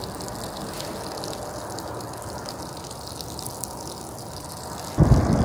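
Wind blowing on the microphone: a steady rush that turns into heavy, gusting low buffeting near the end.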